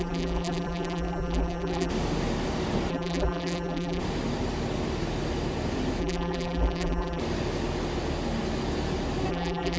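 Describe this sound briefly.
Class 66 diesel freight locomotive running steadily, a low even engine hum with rumble that holds the same pitch and level throughout.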